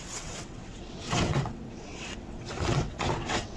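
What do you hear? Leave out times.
Household objects handled on a countertop: a few soft, scattered knocks and clicks.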